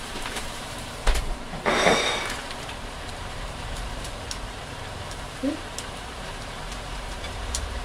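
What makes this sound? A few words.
kitchen clatter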